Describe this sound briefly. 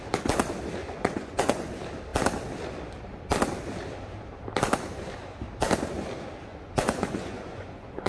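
A 100-shot, 500 g firework cake fires shot after shot.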